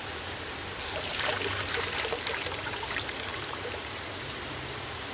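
Shallow seawater lapping and trickling, with light splashing between about a half and two and a half seconds in as hands reach into the water.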